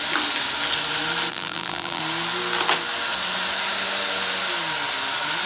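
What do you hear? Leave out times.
Bagless upright vacuum cleaner running on carpet.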